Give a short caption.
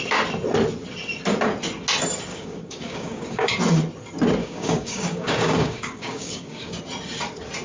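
Metal clinks, knocks and rattles of steel parts and hand tools against a sewing machine head as its shafts and mechanisms are fitted.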